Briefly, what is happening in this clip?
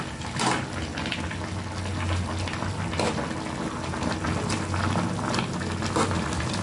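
Pot of vegetable soup bubbling at a steady boil, with scattered clicks and scrapes of a metal spoon against the steel pot as the vegetables are stirred.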